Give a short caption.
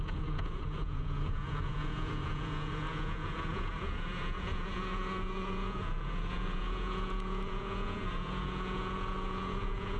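Shifter kart's two-stroke racing engine heard from on board at speed, its pitch rising and falling as the revs climb and drop through the corners.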